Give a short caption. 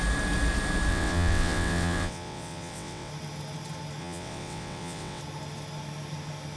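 Water rushing through a pipeline and out of an opened check-valve housing as the line is flushed: a loud, steady rush with a low rumble and a thin whistling tone.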